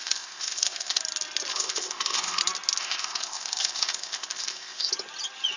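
Metal fork stirring and scraping a wet egg-and-banana mash in a plastic bowl: faint quick clicks and scrapes that thin out about four and a half seconds in. A faint wavering call sounds in the background about two seconds in.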